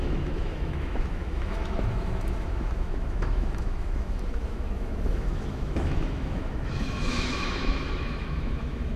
Marienkirche, Berlin, Germany - nave
slow walk with few stops through the church